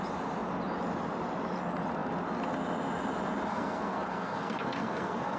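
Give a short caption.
Truck-mounted Kesla timber crane loading logs: the truck engine and crane hydraulics run steadily.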